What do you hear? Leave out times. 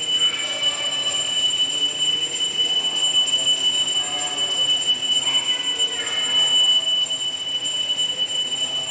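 A steady high-pitched tone that holds one pitch without a break, over faint indistinct voices in the room.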